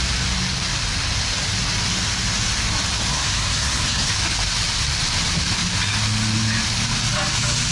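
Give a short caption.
Sirloin steaks searing on a Blackstone flat-top griddle.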